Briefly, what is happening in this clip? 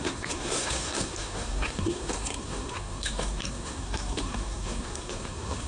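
Close-up mouth sounds of someone eating yogurt from a spoon: irregular wet lip smacks and clicks of swallowing, with the teaspoon now and then tapping in the plastic yogurt cup.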